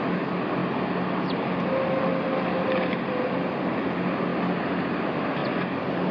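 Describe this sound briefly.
Kvaerner Fjellstrand 35M Foilcat high-speed ferry's gas turbines running as it manoeuvres slowly to berth: a steady rumble and low hum, with a whine that comes and goes and wavers in pitch, over water churning at the stern.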